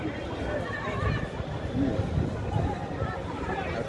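Distant voices shouting and calling across a football pitch, several high-pitched calls overlapping, over a steady low rumble.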